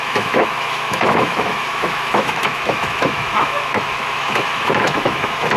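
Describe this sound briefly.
Irregular knocks, rattles and scrapes of a 1974 Snowbug Superbug snowmobile's hood being tugged and rocked while it stays caught on its hinges, over a steady hum.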